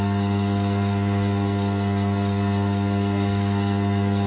Lithuania, Utena, electrical transformer
droning in the fields